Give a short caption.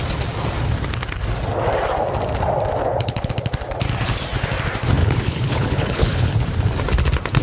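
Airsoft rifles firing in rapid full-auto bursts: a fast, dense clatter of shots in long strings.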